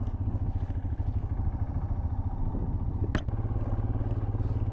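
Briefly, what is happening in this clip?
Royal Enfield motorcycle riding over a rough gravel track: a steady low engine hum with tyre crunch and rattle. A few short rushes of noise cut through it.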